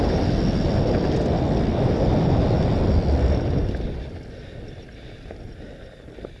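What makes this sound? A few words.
bicycle ride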